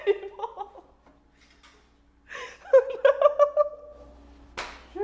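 People laughing and giggling, with one short sharp knock about four and a half seconds in.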